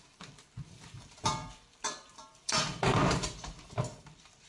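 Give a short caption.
Raw fish pieces being handled out of a plastic bag into a stainless steel bowl: scattered crinkles and wet knocks against the metal.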